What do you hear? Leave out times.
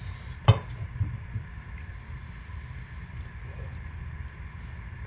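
Cutting soap on a wooden wire soap cutter.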